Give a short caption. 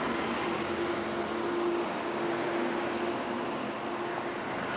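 Street traffic with motor scooters passing and a steady engine hum.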